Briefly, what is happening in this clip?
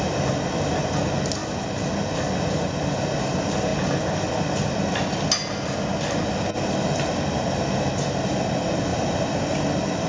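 Forge fire burning with a loud, steady rushing noise, with a few sharp metallic clicks scattered through it.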